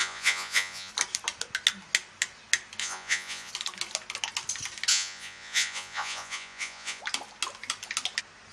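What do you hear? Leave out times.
Hands kneading soft flour dough in a ceramic plate.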